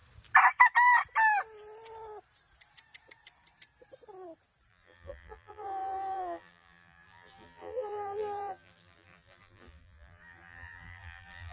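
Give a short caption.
Gamefowl roosters crowing.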